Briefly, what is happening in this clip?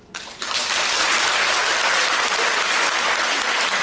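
A faint lingering note dies away.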